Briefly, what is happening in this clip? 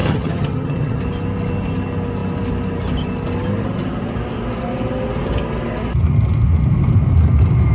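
Komatsu WA100 wheel loader's 4.9-litre diesel engine running, heard from the driver's seat.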